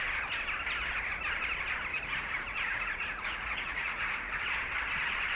Vrouwvlietpad, Mechelen, België - Kauwtjes Dijkstein
Thousands of jackdaws in the trees of castle domain Dijkstein
Mechelen, Belgium, 19 January 2019, 17:23